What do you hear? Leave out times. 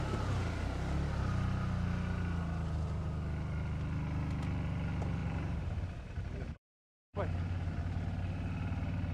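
ATV engine running under changing throttle, its pitch rising and falling several times.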